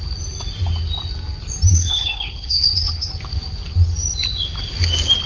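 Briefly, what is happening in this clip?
Forest ambience: scattered short bird chirps over a steady high insect drone.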